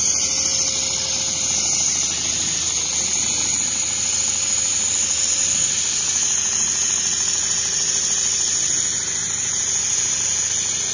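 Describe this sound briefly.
Richpeace automatic sewing machine stitching a quilted furniture upholstery panel, a steady high-pitched hissing whir.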